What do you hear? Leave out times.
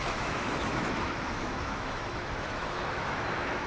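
Boeing 767-300ER's twin turbofan engines at taxi power as the jet lines up for takeoff.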